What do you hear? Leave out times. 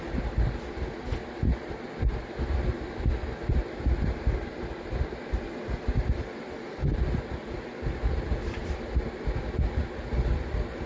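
Irregular soft low thumps as a large single-cut aluminium carbide burr is pressed again and again by hand into soft clay on a padded notebook, stamping a texture into it. The burr is not spinning: there is no grinder whine.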